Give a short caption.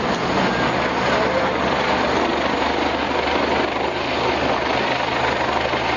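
US Coast Guard helicopter flying past overhead, its rotor and turbine engine running loud and steady, with a steady whine.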